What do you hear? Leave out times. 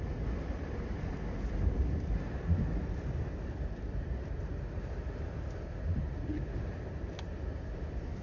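Hurricane-force wind buffeting the microphone in a steady low rumble, with storm-surge waves washing and breaking over a flooded road.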